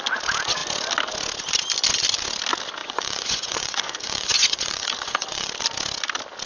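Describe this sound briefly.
Sawn pine boards knocking and clattering as they are lifted off a stack and handled: a steady run of short wooden clicks and knocks.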